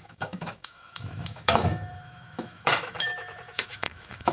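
Metal cutlery and glass dishes clinking as a fork is picked out and handled: a scatter of sharp, irregular clinks, some with a short ring.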